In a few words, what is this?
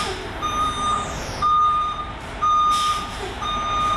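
backup alarm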